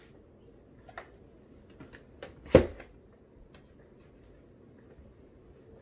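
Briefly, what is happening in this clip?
Handling of a Mobile Pixels Duex Pro portable monitor against a laptop: a few light plastic clicks and knocks as it is lifted and lined up on the lid.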